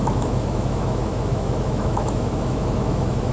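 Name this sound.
mouse click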